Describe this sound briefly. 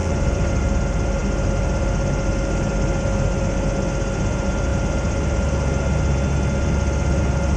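Zeppelin NT airship's piston engines and propellers running steadily in flight, heard inside the passenger gondola: an even engine noise with a constant whining tone.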